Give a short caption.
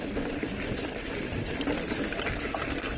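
Giant Trance E+ Pro 2 electric mountain bike rolling along a dirt trail: steady tyre-on-dirt rumble with bike rattle and a few sharp knocks.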